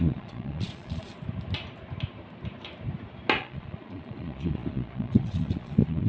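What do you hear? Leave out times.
Handling noise of small plastic-packed tripod accessories and plastic bags on a table: rustling and crinkling with irregular knocks and a few sharp clicks.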